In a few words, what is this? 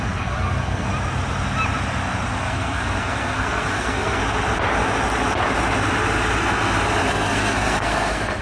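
jet aircraft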